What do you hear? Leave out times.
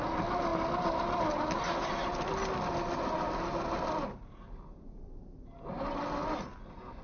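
Traxxas TRX-4 Defender RC crawler's electric motor and geartrain whining in bursts under throttle while climbing.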